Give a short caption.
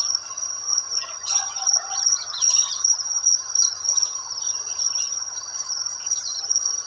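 Crickets chirping in a steady, high, pulsing trill.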